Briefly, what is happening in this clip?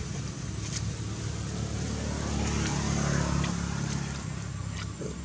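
Road traffic running steadily.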